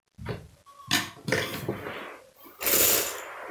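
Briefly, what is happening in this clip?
Plastic K'nex parts clicking, knocking and rattling as a wheel is fitted to a K'nex car and the car is handled on a wooden tabletop.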